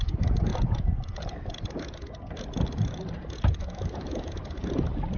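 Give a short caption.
Conventional fishing reel with braided line being cranked against a hooked yellowtail, its gears giving a rapid, irregular clicking, with wind buffeting the microphone underneath.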